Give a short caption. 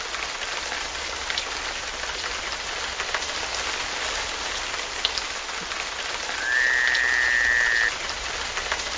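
Steady rain-like hiss that slowly grows louder.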